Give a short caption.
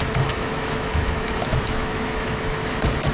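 Computer keyboard keys clicking as a word is typed: a few scattered keystrokes.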